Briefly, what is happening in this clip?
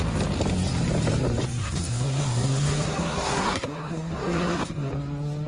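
Sprint competition car accelerating hard past.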